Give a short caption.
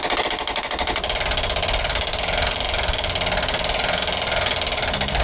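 Hand winch ratchet clicking as its cable hauls the top section of a telescoping metal mast upward.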